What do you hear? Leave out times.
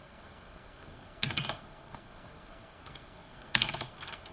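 Typing on a computer keyboard: two fast runs of keystrokes.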